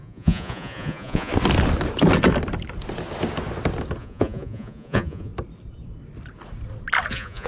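Knocks, thumps and rustling of a bass being handled aboard a kayak, loudest about two seconds in, followed near the end by water splashing and sloshing as a largemouth bass is released over the side.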